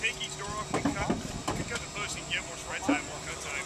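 Indistinct voices talking, with a few sharp knocks about a second in.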